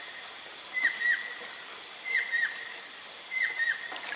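Steady high-pitched drone of forest insects, with a bird repeating a short call of two quick downward-sliding notes about every second and a quarter.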